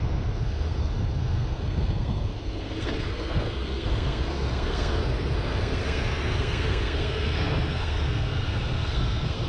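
Wind buffeting the microphone of a moving rider: a steady, loud, low rumble with no distinct engine note.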